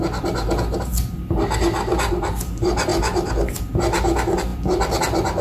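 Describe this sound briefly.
Scratch-off lottery ticket being scraped with a hand-held scratcher tool.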